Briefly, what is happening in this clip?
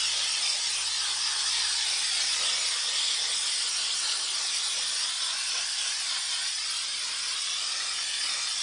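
Air-powered bucket washer's hand spray wand, driven by shop compressed air, blasting soapy water onto a mini bike's wheel and engine.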